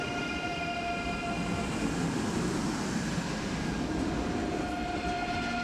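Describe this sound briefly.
ICE 3 high-speed electric train pulling out.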